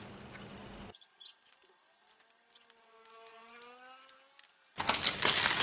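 Thin plastic bag crinkling loudly as it is opened and handled, starting about four and a half seconds in. Before that, a brief steady hiss, then near-quiet with faint spoon clicks against a plastic bowl and a faint wavering tone.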